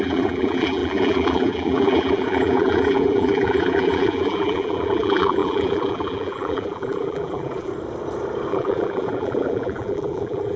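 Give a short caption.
Three Antonov An-2 biplanes in close formation, their nine-cylinder Shvetsov ASh-62 radial engines and propellers running together in a loud, steady drone.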